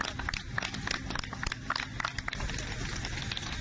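Noise from an airliner parked on an airport apron, a steady loud rush of jet engine or auxiliary-power-unit noise, broken by many short sharp clicks and a few faint voices.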